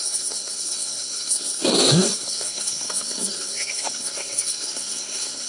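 Night insect chorus of crickets and other insects: a steady high-pitched trill with rapid pulsing. A single short, louder noisy sound cuts in about two seconds in.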